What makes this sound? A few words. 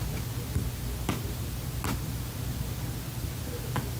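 touchscreen taps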